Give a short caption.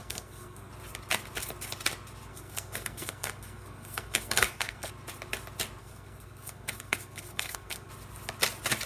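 A tarot deck being shuffled by hand.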